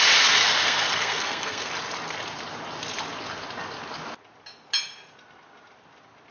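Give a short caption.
Beef slices, onions and carrots sizzling in a hot stainless steel pan.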